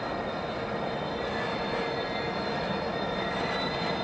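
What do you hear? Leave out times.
Diesel locomotives with EMD 16-645F3B prime movers, Utah Railway MK50-3 and SD50 units, passing one after another with their engines running. A steady heavy engine drone, with a thin high whine held over it.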